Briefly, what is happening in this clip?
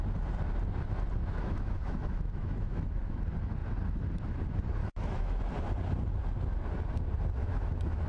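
Passenger train running at speed, heard from inside the carriage: a steady rumble of wheels on the rails mixed with rushing air noise.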